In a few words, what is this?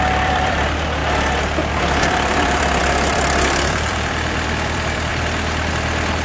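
tractor engine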